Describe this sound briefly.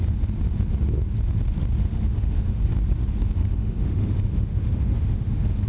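Many motorcycle engines running together in a steady, loud low rumble as a group of bikes idles and moves off.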